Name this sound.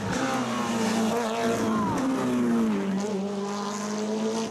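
race car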